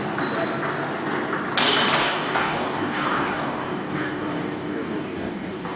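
Table tennis balls clicking off paddles and table tops in rallies at more than one table, with the loudest hits about one and a half seconds in.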